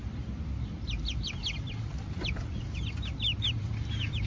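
Chickens making short, high, falling chirps in quick little clusters, over a steady low rumble of wind on the microphone.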